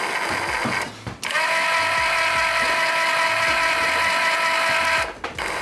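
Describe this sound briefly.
12 V electric scissor jack's motor and screw drive running under the weight of a person standing on it. It makes a quieter run lowering.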